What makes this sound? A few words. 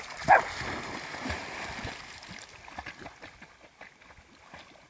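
dog splashing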